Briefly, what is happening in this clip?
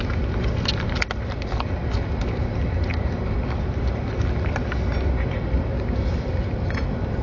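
Cats eating wet cat food from metal dishes: a scatter of small, irregular wet clicks and smacks from chewing and licking, over a steady low rumble.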